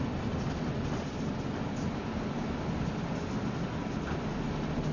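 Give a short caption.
City bus engine running steadily, with cabin and road noise, heard from inside the bus at the front.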